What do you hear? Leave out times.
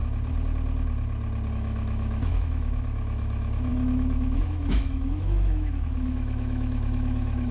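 Forklift running while it handles a pallet: a steady low drone with a mid-pitched hum that shifts up and down in pitch as it works, heard from inside its cab.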